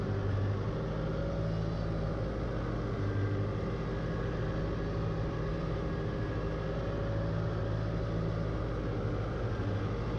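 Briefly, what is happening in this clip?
Compact farm tractor's engine running steadily under load as it drives through a muddy, waterlogged field, heard close up from the driver's seat.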